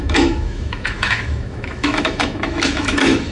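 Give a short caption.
Sony TC-RX300 cassette deck being loaded by hand: a run of plastic clicks and clacks from the cassette door and the tape going in.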